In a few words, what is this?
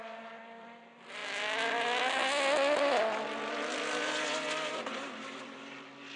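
race car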